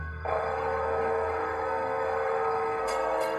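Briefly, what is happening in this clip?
BNSF freight locomotive's air horn blowing the long, long, short, long grade-crossing signal again and again as the train approaches at speed.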